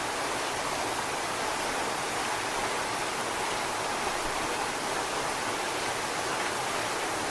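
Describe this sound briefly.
Running water of a stream rushing over rocks: a steady, even hiss with little low rumble.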